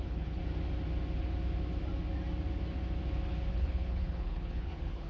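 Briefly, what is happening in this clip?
Interior running noise of a Volvo B8RLE diesel bus heard from the rear of the saloon: a steady low rumble with a faint whine from the engine and driveline that rises and falls in pitch.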